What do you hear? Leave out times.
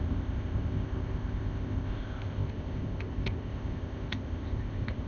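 A steady low machine hum, with a few light clicks and taps as small metal and plastic toy-van parts are handled and fitted together.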